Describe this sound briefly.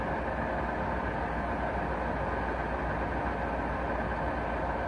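Steady hum and whir of a large TOS SUS 63 engine lathe running at constant speed.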